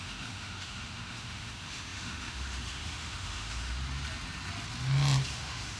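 A vehicle horn gives one short, loud honk about five seconds in, over steady street noise and the low rumble of slow-moving vehicles.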